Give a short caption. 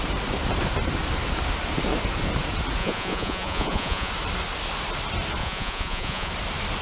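Seljalandsfoss waterfall's steady roar of falling water and spray, heard close up from the path behind the falls.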